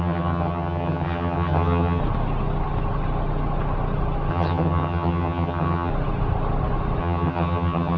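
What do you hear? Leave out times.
A motor vehicle's engine idling steadily with a low hum.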